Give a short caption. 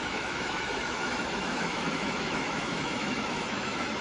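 Freight train of covered bogie wagons rolling past, its wheels making a steady rumble and rattle on the rails.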